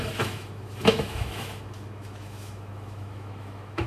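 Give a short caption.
Metal baking tray rattling and scraping against the oven rack as it is handled.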